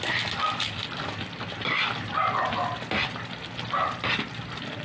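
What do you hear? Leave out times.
A spatula stirring thick tomato spaghetti sauce with hotdog pieces in a metal pot on the stove: wet scraping and squelching.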